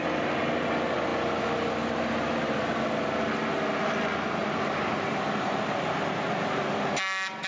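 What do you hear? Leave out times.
Crane Carrier concrete mixer truck running its diesel engine as it drives up, sounding its air horn with long steady blasts.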